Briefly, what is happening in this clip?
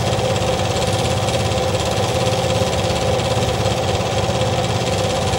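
A motor running steadily with a constant hum and a fast, even low pulsing, unchanged throughout.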